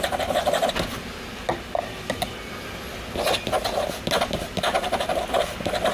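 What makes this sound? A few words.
pen nib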